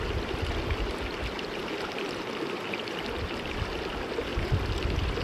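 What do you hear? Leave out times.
Shallow stream rushing over stones right at the microphone, a steady close hiss, with a few irregular low bumps.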